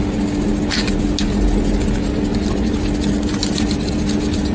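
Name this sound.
spray can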